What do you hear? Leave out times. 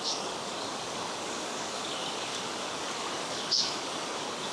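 Steady outdoor ambience at a forest lake.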